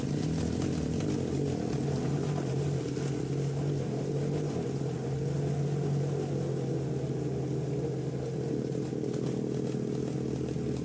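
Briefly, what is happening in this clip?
Mitsubishi Montero's engine running and revving under load off-road.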